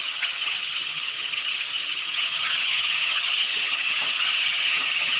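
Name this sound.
frying food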